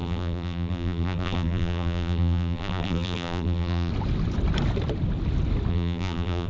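Steady low rumble of a fishing boat out on open water, with wind buffeting the microphone and a few short clicks and knocks scattered through.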